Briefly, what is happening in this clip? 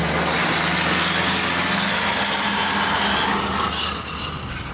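A vehicle passing by.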